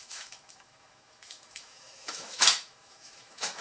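Handling noise from a cardboard shipping box and packaged polymer clay blocks: a few light clicks and rustles, the loudest a rustle a little past halfway.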